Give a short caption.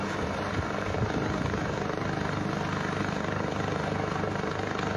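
A distant military helicopter hovering, its rotor and engine making a steady drone, with people's voices underneath.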